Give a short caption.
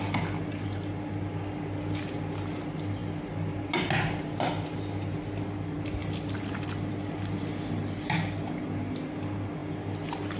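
Metal ladle clinking against a nonstick pot and a white ceramic bowl as soup is ladled out, with liquid dripping and pouring. There are about nine sharp clinks at irregular intervals over a low steady hum.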